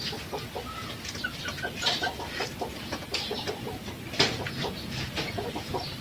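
Chickens clucking, with scattered light clicks and knocks over a steady low background.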